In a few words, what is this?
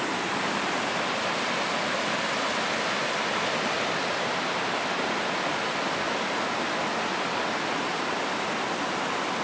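waterfall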